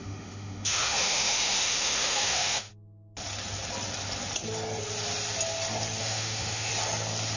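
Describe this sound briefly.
Wet spice paste of ginger, fennel and green chillies hitting hot oil in a kadai.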